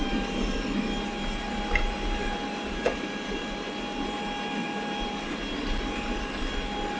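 Robot vacuum running across a tiled floor: a steady high motor whine from its fan over a constant whooshing hiss and a lower hum from the brushes and drive. A single short click about three seconds in.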